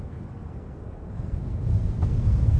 Hilary Wilson keeps Rough Fell sheep and has written a book about hill farming. She has collected a lot of oral histories of hill farmers in Cumbria, and is very keen on the Rough Fell sheep and the whole way of life that surrounds farming this breed in the Lake District. This is the sound of the wind on her farm, which I think does a great job of evoking all the reasons why the Rough Fell sheep needs such a thick, coarse fleece to protect it from the elements.
Cumbria, UK, 3 January 2012, 15:00